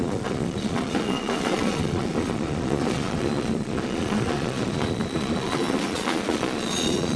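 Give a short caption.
Passenger coaches rolling past close below, a steady rumble of wheels on the rails with irregular clicks over rail joints.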